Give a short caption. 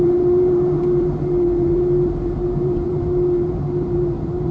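Car engine and tyre noise as the car creeps up a steel ramp into a ferry's car deck.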